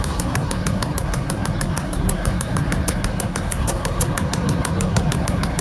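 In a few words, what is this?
machine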